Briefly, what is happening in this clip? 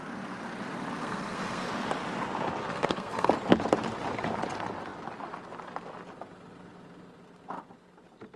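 A small car, a Citroën C4 Cactus, driving by on a paved road.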